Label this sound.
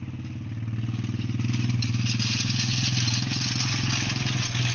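engine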